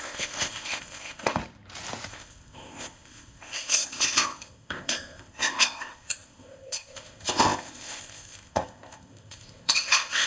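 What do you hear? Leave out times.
Dishes and cutlery clinking and knocking: irregular clatter of utensils against plates and bowls, with short lulls between bursts.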